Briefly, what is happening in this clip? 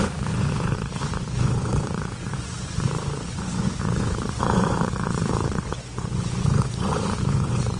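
Domestic cat purring softly and steadily while being stroked on the cheek and chin.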